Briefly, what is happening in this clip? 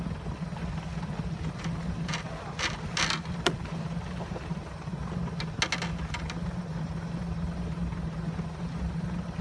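Small boat's outboard motor running steadily at trolling speed, a constant low hum.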